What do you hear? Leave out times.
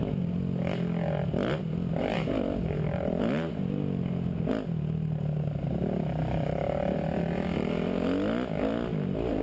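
Dirt-bike engine heard from the bike itself, revving up and down over and over as it is ridden around a motocross track.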